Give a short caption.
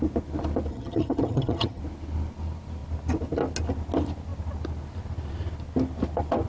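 Batteries being fitted into an automatic chicken door opener: a run of small plastic clicks, taps and handling sounds.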